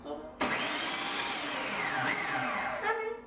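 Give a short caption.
Electric food processor crushing digestive biscuits into crumbs. A short rattling burst comes first.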